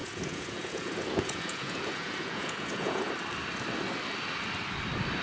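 Steady outdoor background rush with a faint high whine and a few small clicks.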